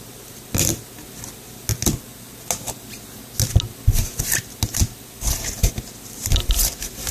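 Trading cards in plastic toploaders and sleeves being handled and stacked on a table: scattered light clicks, taps and rustles.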